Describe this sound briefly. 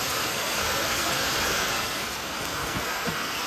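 Heavy monsoon rain pouring steadily, with gusts of wind rumbling on the microphone now and then.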